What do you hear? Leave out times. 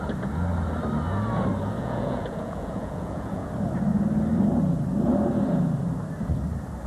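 Lifted pickup truck's engine running under load as it drives through a mud pit, revving up and down.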